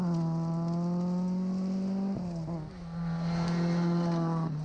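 Rally car engine running at high, steady revs under full throttle. There is a brief rise in pitch just after the start, and short breaks in the note about two seconds in and again near the end.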